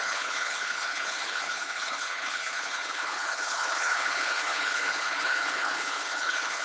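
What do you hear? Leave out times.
Handheld hair dryer running continuously, a loud steady rush of air with a whine over it, blown across wet paint to dry it faster.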